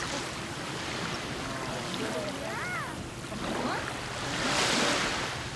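Sea waves washing onto a beach, with one wave swelling and breaking about four and a half seconds in.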